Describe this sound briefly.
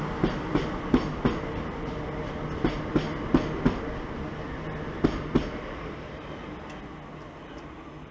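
Southern electric multiple-unit train running past along the platform, its wheels clicking in regular groups over the rail joints above a steady hum.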